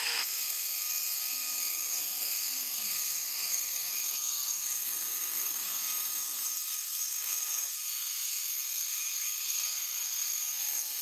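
Harbor Freight variable-speed belt sander running steadily with a high whine, its belt sanding along a cottonwood plank.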